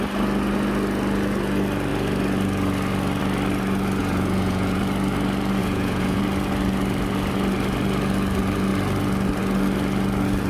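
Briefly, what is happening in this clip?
Toro gas walk-behind push mower running steadily while cutting grass.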